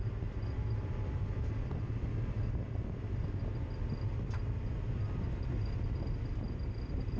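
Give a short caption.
Race car engine pulling hard at high revs, heard from inside the stripped cabin over loud road and wind noise.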